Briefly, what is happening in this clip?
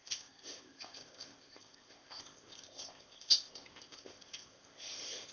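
A hand mixing and scooping pakhala, watery rice, in a steel bowl: faint wet squelching and dripping with small clicks against the metal.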